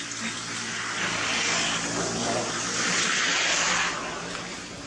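Engine noise passing by: a steady engine hum that swells, loudest about three and a half seconds in, then drops off quickly.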